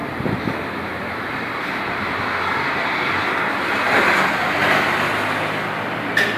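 Road traffic noise, swelling as a vehicle passes about three and a half to four and a half seconds in, with a sharp click shortly before the end.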